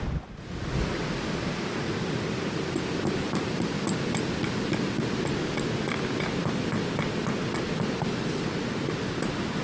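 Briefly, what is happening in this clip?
An aluminium-bodied LED off-road light is knocked again and again against sand-covered concrete in a shock test.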